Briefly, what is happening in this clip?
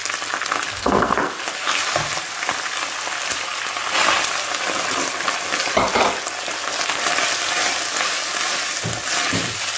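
Chopped garlic, ginger and sliced onion sizzling in hot oil in a nonstick frying pan, stirred with a wooden spatula that knocks against the pan now and then.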